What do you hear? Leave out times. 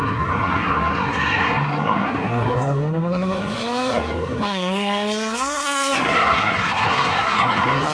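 Drift cars sliding through the course, their engines revving up and down again and again, with tire squeal and skidding.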